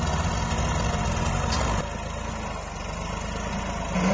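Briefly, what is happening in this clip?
Diesel farm tractor engine running steadily as it pulls a tine cultivator through soil, with a deep pulsing throb.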